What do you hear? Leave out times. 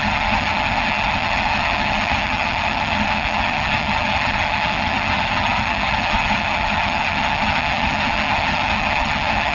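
Light aircraft's piston engine and propeller droning steadily in cruise flight.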